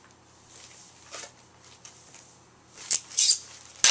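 Rustling of the white protective wrapping being pulled off a Blu-ray player, faint at first, then loud sharp rustles about three seconds in and again near the end.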